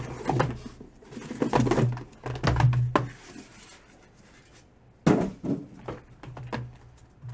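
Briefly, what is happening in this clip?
Cardboard shipping case and the shrink-wrapped hobby boxes inside it being handled: irregular knocks and thuds as the boxes are lifted out and set down on a table, with short rustling and scraping between them, over a faint low hum.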